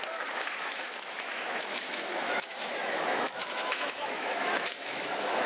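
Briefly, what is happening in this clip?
Saman dancers clapping their hands and slapping their chests and thighs together in a fast rhythm. Voices chant along under the crack of the hands.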